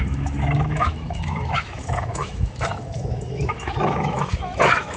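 Dog growling low and rumbling while tugging on a rope toy in play, with a louder burst of sound near the end.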